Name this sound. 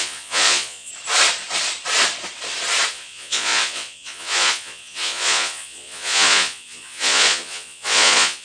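rubbing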